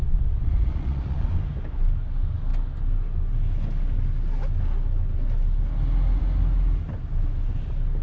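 Heavy truck's diesel engine running, heard from inside the cab as a steady low rumble while the truck moves slowly.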